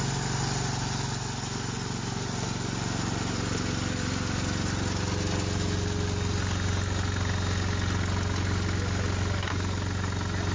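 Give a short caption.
Ammann AFW150G mini asphalt paver's engine running steadily as the machine works.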